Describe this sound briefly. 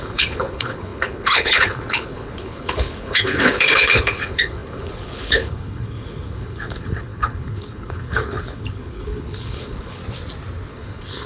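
A handheld sickle sawing and scraping at a chaga conk on a birch trunk.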